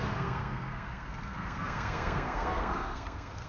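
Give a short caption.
Road traffic.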